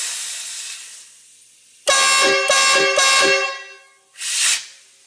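Train air horns sounding a multi-note chord in three quick blasts, ridiculously loud, with a short ringing tail. Bursts of hissing air come before and after the blasts.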